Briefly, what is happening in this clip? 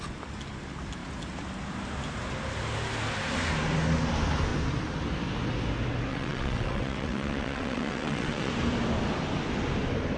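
Road traffic: cars driving past close by one after another, each swelling and fading, over a steady low rumble.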